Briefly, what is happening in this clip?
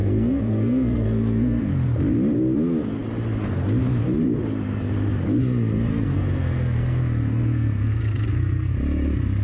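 Dirt bike engine ridden hard on a dirt track, heard from on board: it revs up and drops back over and over as the rider opens and closes the throttle and shifts gears.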